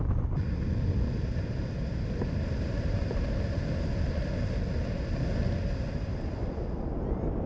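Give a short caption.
Wind rushing and buffeting over the microphone of a camera mounted on a hang glider in flight.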